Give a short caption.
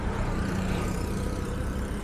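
Road traffic on a busy town road: a continuous low rumble of car and motor engines and tyres.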